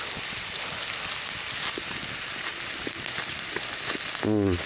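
Food sizzling steadily on a hot cast iron skillet, a fine high hiss with small crackles. A single sharp crackle comes a little past three seconds in, and a short low hum of a voice near the end.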